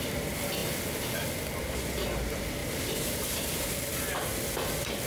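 Thick tuna steak sizzling on a flaming gas grill grate, a steady hiss, with a few sharp clicks of the metal spatula against the grate near the end.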